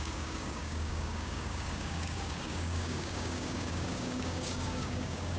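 Bicycle tyres running through shallow floodwater, a steady watery hiss over a low rumble.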